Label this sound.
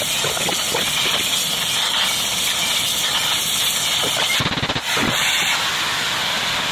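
hammering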